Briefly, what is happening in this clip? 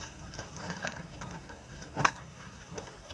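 Shallow water splashing and sloshing, irregular and close, as a mass of eel-like fish thrashes and a man wades in and grabs them by hand.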